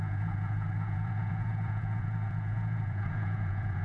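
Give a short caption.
Motorcycle engine running steadily under the rider, heard from a camera mounted on the bike.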